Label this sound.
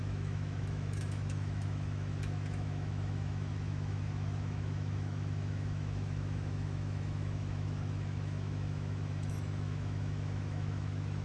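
hum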